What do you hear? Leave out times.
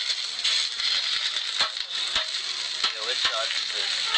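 Busy street-stall ambience: a steady hiss with scattered clicks and clatter, and voices in the background.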